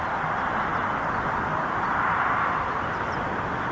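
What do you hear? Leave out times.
Steady outdoor background noise.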